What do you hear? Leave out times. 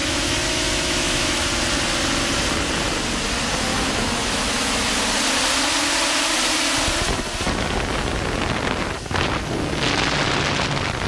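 Storm 8 multirotor drone's motors and propellers humming steadily, picked up by the camera on board, with wind buffeting the microphone.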